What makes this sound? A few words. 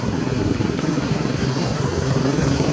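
engine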